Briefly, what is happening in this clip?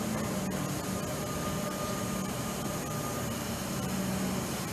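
Metro Trains Melbourne electric suburban train running into the station below, a steady rumble of wheels and motors with a constant low hum.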